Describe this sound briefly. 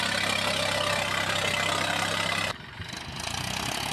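Tractor diesel engines running.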